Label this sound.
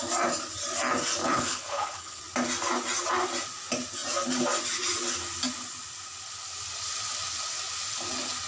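frying pan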